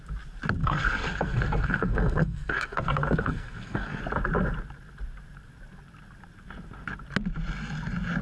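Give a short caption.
Canoe paddles dipping and pulling through creek water, splashing in several spells of strokes, with a few sharp knocks of a paddle against the canoe.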